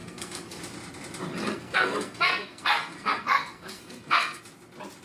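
Puppies barking, a run of about seven short, sharp barks starting about one and a half seconds in, as they play and nip.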